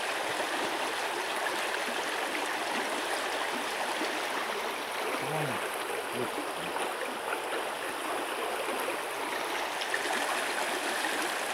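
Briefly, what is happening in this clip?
Small river rushing steadily over a shallow, rocky riffle.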